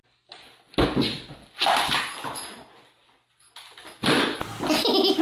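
Two sudden loud sounds, then a person laughing hard through the second half.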